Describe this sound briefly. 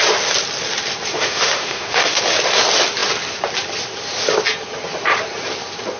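A large book being handled: irregular short rustles, taps and page turns.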